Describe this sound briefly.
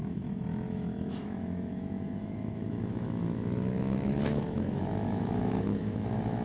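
Aprilia Shiver 900's V-twin engine running while under way, its revs rising and falling with the throttle.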